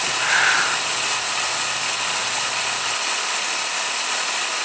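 Steady hiss of a mist-coolant nozzle spraying an air-and-lubricant mist at the end mill on a milling machine.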